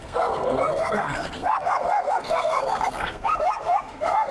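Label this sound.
dog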